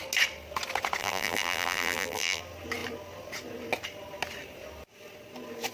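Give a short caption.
Metal fork stirring and beating wet banana-oat pancake batter in a stainless steel bowl: rapid clicking and scraping of the fork against the bowl, with a few louder knocks of the fork on the rim.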